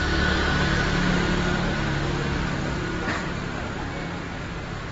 Shuangxi, New Taipei City - Small towns
A group of the old man sitting in the intersection chat, Sony PCM D50 + Soundman OKM II